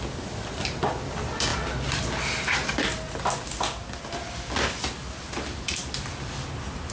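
Small cardboard box handled and turned over in the hands: scattered light taps, scrapes and rustles, the sharpest knock about four and a half seconds in, over a low steady hum.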